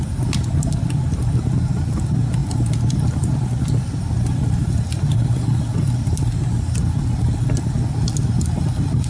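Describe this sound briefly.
Fire burning in a fireplace.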